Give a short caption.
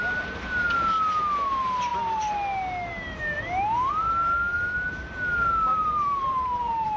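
Police car siren wailing.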